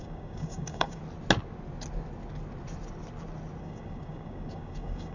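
2017 Donruss baseball cards being flipped through by hand: faint sliding and flicking of card stock, with two small clicks about a second in, half a second apart. A faint low hum runs underneath.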